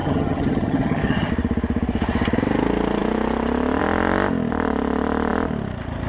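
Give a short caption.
Suzuki DRZ400S single-cylinder four-stroke engine running under way on a dirt road, its pitch stepping up and down several times through gear changes and throttle, over a constant low rumble.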